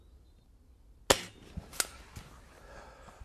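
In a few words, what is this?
air rifle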